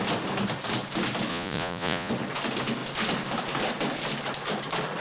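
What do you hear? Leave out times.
SSI Dual-Shear M70 two-shaft shredder tearing up a plastic boat shell: a dense, unbroken run of cracks and snaps as the hull breaks up between the rotary cutters, over the steady hum of the machine.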